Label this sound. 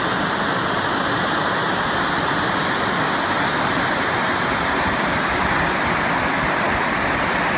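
river rapids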